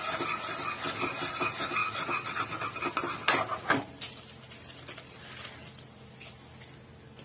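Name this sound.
cooking utensils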